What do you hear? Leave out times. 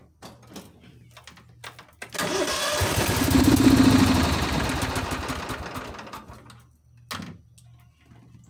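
A Cub Cadet HDS 2145 garden tractor's engine being cranked on its electric starter from a jump-starter pack, in three tries.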